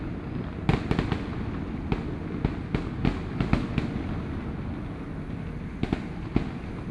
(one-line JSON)
{"title": "左營區菜公里, Kaohsiung City - in the Park", "date": "2014-06-15 18:33:00", "description": "in the Park, Birdsong, Traditional temple festivals, Fireworks sound, Traffic Sound\nSony PCM D50+ Soundman OKM II", "latitude": "22.67", "longitude": "120.31", "altitude": "9", "timezone": "Asia/Taipei"}